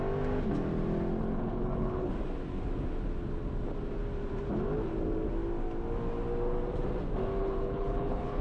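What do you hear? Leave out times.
Lexus LC 500's naturally aspirated 5-litre V8 pulling hard, revs climbing and dropping several times as it shifts gears.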